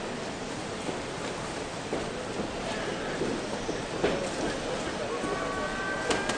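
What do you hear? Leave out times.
Boxing crowd murmuring and calling out around the ring, with a few sharp knocks.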